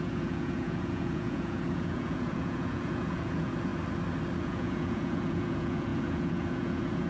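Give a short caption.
Techno HD 4x8 CNC router machinery running steadily: a constant rushing whir with one unchanging hum-like tone through it.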